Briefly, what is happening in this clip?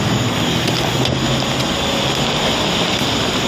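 A car engine idling steadily.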